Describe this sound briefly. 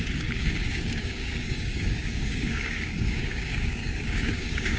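A mountain bike riding a dirt trail: steady wind rush on the microphone, with tyre and trail noise underneath.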